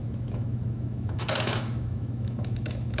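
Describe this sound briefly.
LEGO bricks being pulled off a model car: a few sharp plastic clicks and snaps.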